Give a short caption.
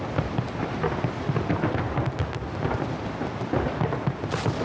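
Large aerial fireworks display: a continuous barrage of many shells bursting at once, dense crackling and popping over a low rumble.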